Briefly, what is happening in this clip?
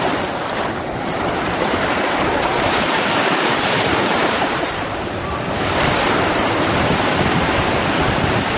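Small sea waves breaking and washing over sand in the shallows.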